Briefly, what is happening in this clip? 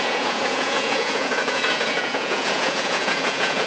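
Coal train's hopper cars rolling past close by: steel wheels clattering over the rail joints in a steady, unbroken clickety-clack.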